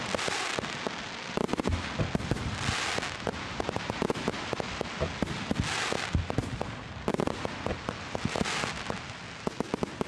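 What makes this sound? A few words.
fireworks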